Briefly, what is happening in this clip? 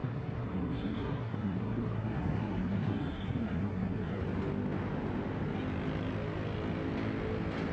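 Busy city street traffic: engines of motor tricycles and cars running steadily close by.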